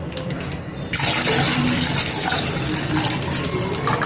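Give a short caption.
Milk poured from a plastic pouch into a steel pot.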